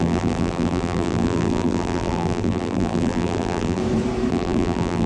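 Medha-equipped EMU local train running at speed, heard from inside the coach: a continuous rumble of wheels on rails with a steady hum of traction-motor tones over it.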